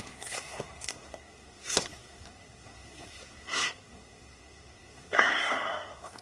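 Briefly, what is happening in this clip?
Soft handling noises from a cellophane-wrapped reel-to-reel tape box.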